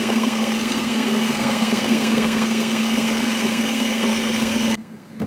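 Ninja Creami ice-cream maker running: a steady motor hum with one held tone that cuts off abruptly near the end.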